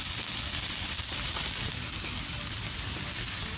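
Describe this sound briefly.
Beef steaks sizzling loudly in a hot frying pan.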